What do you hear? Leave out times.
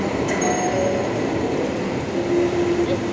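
Steady background hubbub of a large indoor shopping mall.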